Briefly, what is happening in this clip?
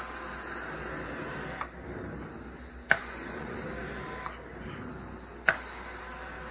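Carpet extraction wand making hot water extraction strokes over the steady hum of the extractor's vacuum.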